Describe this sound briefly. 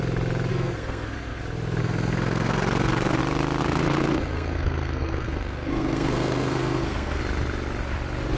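Honda NC750X motorcycle's parallel-twin engine and exhaust under way, its pitch climbing and dropping with the throttle and gear changes.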